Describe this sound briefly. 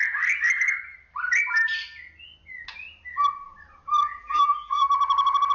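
White-rumped shama singing: a long run of loud, varied whistled phrases and chirps.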